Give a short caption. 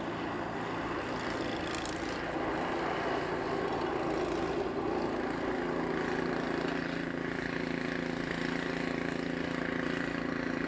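Pickup plow truck's engine running steadily.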